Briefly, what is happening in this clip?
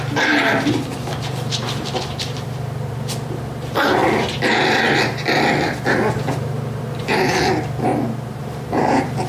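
Australian terrier growling in short, rough bouts, several times.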